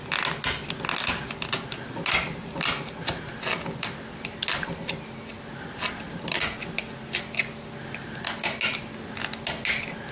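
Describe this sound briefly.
Small hand carving blade paring into a tagua nut (vegetable ivory).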